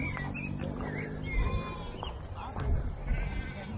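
Outdoor wind rumbling on the microphone, with a few short high chirping calls and one brief held call near the end.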